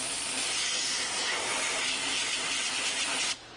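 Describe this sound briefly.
Compressed air hissing steadily from a handheld air blow gun aimed at a brake line fitting.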